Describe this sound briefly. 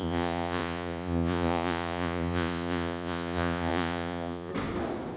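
Thuds of a squash ball and racket on the court, with a few short squeaks of shoes on the wooden floor.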